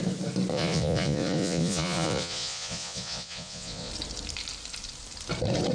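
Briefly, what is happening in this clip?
Oil sizzling in a kadai as whole spices fry, with a steel ladle stirring through it at intervals.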